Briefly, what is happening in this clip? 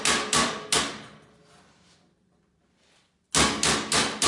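Hammer striking the edge of a sheet-metal patch panel held over a steel I-beam, folding it over to form a lip, each blow with a short metallic ring.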